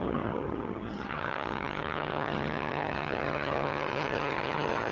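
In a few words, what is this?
jet aircraft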